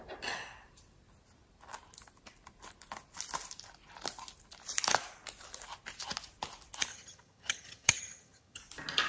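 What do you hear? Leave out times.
Thin plastic piping bag crinkling and rustling as it is handled and peeled away from soft pink slime.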